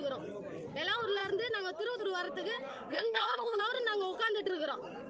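A woman speaking in Tamil, with a crowd chattering behind her.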